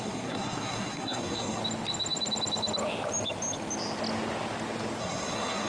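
A small bird singing: a few clear, high notes that speed up into a quick trill, then a couple of higher notes, over a steady outdoor background hiss. A short rustle follows near the end.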